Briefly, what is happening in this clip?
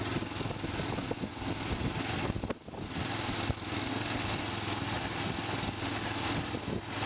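Kohler 6.5 hp single-cylinder petrol engine of a concrete kerbing machine running steadily while the machine extrudes a concrete kerb, with three brief dips in level.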